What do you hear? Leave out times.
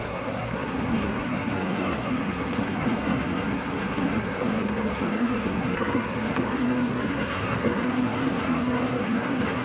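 John Deere 7500 self-propelled forage harvester chopping corn.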